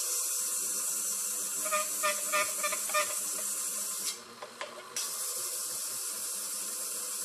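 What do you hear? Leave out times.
Agate ring stone ground against a spinning, water-fed diamond lap on a faceting machine.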